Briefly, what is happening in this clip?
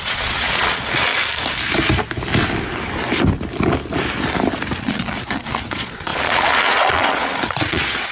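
Soapy sponges being squeezed by hand over and over: wet squishing and the crackle of foam.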